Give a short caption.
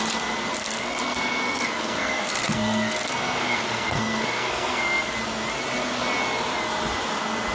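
Shark Navigator upright vacuum running on carpet.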